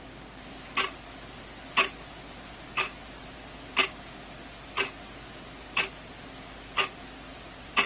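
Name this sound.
wall clock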